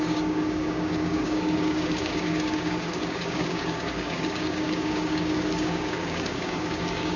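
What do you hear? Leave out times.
Milkfish simmering in a tomato and black bean sauce in a pan, a steady watery bubbling under a constant electric hum.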